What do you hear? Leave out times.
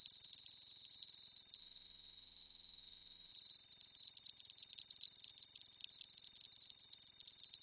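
Steady high-pitched hiss with nothing under it: recording noise only, with no drilling or machine sound.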